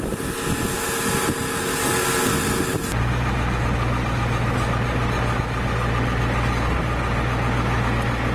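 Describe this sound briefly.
A fertilizer loading conveyor running with several steady tones as dry fertilizer pours into a fertilizer buggy.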